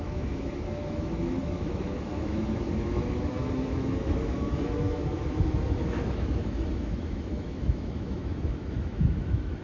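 Merseyrail Class 508 electric multiple unit pulling away and accelerating. The traction motors whine, rising in pitch over a low rumble of wheels on rail, with a few thumps in the second half.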